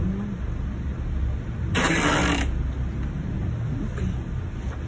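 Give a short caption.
Sheets of paper being handled and slid into a printer's plastic input tray.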